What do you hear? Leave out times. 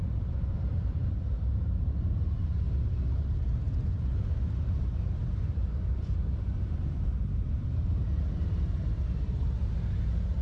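Large touring motorcycles running at low speed as they weave through a cone course: a steady, loud, low engine rumble with no sharp events.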